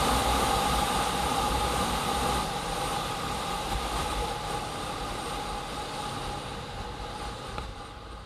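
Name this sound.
vehicle engine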